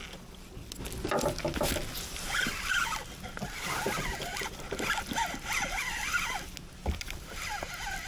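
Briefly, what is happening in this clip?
Handling noise from a spinning reel and fishing line being worked by hand in a small wooden boat.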